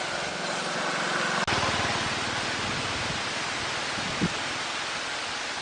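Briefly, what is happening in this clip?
Steady hiss of wind on the microphone, with irregular low buffeting thumps.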